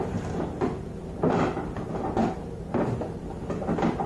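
Plastic disc golf discs being leafed through and slid against each other in a cardboard box: irregular scrapes and light knocks, a handful of separate strokes, the loudest a little under one and a half seconds in.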